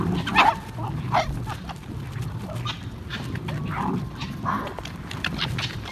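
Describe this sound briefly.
A pack of red foxes squabbling over scattered food, giving many short, harsh calls one after another.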